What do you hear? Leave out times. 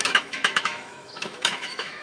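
Stainless-steel rotisserie spit clattering against the steel rotisserie ring of a kettle grill as it is set into its mounts.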